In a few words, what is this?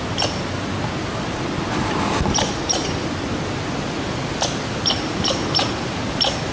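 squirrel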